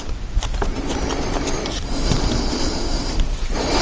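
Small cardstock pieces handled between the fingertips: light ticks and paper rustling, with a louder rush of noise near the end.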